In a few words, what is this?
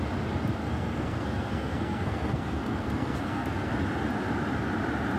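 traffic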